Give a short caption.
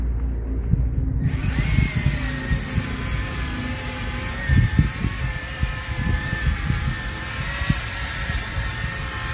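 Cordless drill spinning a foam buffing ball against a plastic headlight lens, polishing it with headlight-renewal polish.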